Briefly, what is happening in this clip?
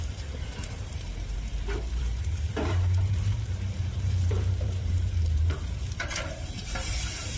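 Sliced onions and bell peppers sizzling in butter on a flat-top griddle, with a metal spatula scraping and clacking against the griddle plate as they are turned.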